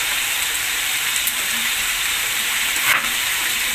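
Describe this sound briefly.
Pork chops frying in oil in a pan, a steady sizzle.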